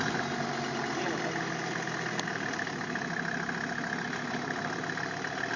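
Engine of a Mercedes-badged off-road prototype idling just after being started, a steady hum that grows louder near the end as the truck begins to move.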